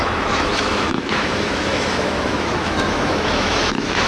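Fireworks shells bursting in sharp bangs: a pair close together about a second in and another near the end, over a steady background hiss.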